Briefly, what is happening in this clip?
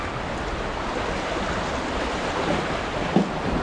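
Small sea waves washing and lapping at high tide, a steady rushing noise, with wind rumbling on the microphone.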